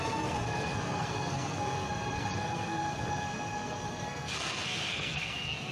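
Electric multiple-unit regional train moving away along the platform, its traction motors giving a steady multi-tone whine over a rumble that slowly fades as it recedes. A little past halfway, a sharper high hiss and squeal from the train cuts in for a few seconds.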